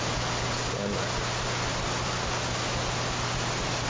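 Steady hiss with a low electrical hum, and one brief faint voice-like sound about a second in.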